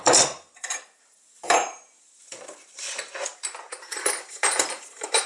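Hand tools handled on a wooden workbench: steel slip-joint pliers and a short copper pipe set down with a string of knocks and clinks, followed by a clear plastic case of drill bits clattering as it is picked up and set down.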